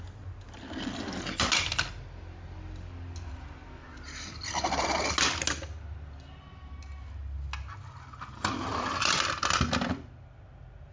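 A pile of die-cast and plastic toy cars clattering and knocking together in a cardboard box, in three separate bursts of rattling with sharp clicks.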